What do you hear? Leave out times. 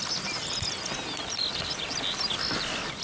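Small birds singing over open farmland: a dense, unbroken stream of short high chirps.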